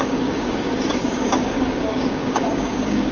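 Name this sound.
soldering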